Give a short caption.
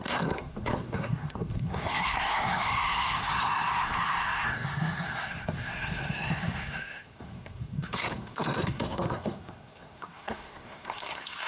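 A spinning reel being cranked in bursts while a hooked fish is played, its gear giving a steady whirring hum.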